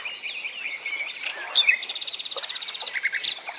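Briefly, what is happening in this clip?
Several songbirds singing and calling together in a continuous chorus of chirps, short whistles and fast rattling trills.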